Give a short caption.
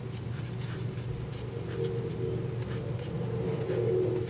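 Origami paper rustling and creasing faintly as it is folded by hand, with many small crackles and scrapes.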